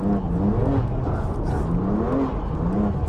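Twin-turbo straight-six of a tuned BMW M2 Competition, running on larger TTE740+ turbos, heard from inside the cabin while driving. Its revs rise and drop back again several times.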